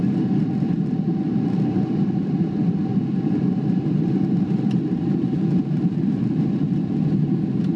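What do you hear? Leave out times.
Cabin noise of a Boeing 767-300 at takeoff thrust, heard from a seat over the wing: a loud, steady rumble of engines and airflow with a faint steady tone above it, carrying on through lift-off and the initial climb.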